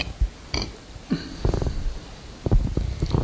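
Soft knocks, thuds and a few light clicks of objects being set down and handled on a cloth-covered altar, irregular and close to the microphone.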